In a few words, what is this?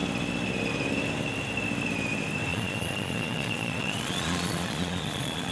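car engine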